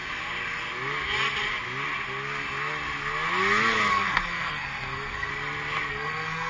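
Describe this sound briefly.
Snowmobile engine running under throttle, its pitch rising and falling in repeated revving surges as the rider speeds up and eases off, over the hiss of the track in the snow.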